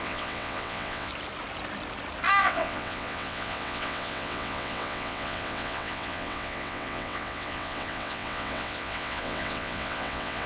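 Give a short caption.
Shallow river running over rocks.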